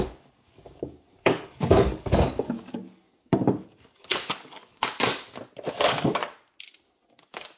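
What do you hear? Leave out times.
Handling noise from a heavy LiFePO4 cell pack being worked out of its plastic battery case and set down on a wooden workbench: irregular thunks, knocks and scraping.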